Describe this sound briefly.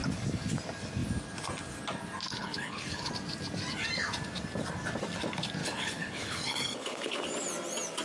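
Clicks, knocks and light rattles of a plastic fan blade and wire grille being handled and fitted onto a stand fan.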